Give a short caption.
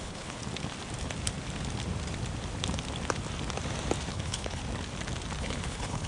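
Wood fire crackling in a folding steel fire pit, dense sharp pops over a steady hiss.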